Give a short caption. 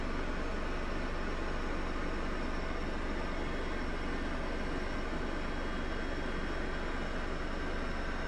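Electric air pump running steadily as it inflates an air mattress.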